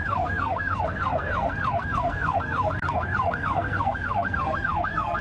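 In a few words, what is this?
police siren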